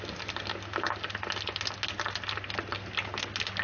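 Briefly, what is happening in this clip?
Brush working hot tar out of a pan and dabbing it onto the bilge timbers.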